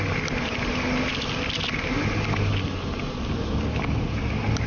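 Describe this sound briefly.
Porsche flat-six engine heard from inside the cabin under hard driving, its revs climbing and dropping several times, with wind and road noise over it.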